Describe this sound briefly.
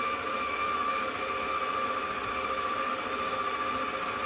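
Electric stand mixer running steadily at a constant pitch, its flat beater creaming butter with cold pudding into a buttercream.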